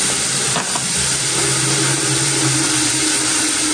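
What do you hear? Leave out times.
Sink faucet turned on, running in a steady full stream into the basin. The water comes on abruptly and flows evenly.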